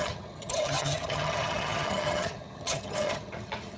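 Rotary telephone dial being pulled round and let go, whirring back under its governor as it pulse-dials the BBS number; a longer return starts with a click about a second in, and a few more clicks follow near the end.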